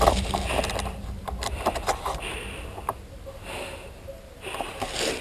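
Rustling and scattered small clicks and knocks of an airsoft player moving through woodland undergrowth with rifle and gear. The sound cuts off suddenly near the end.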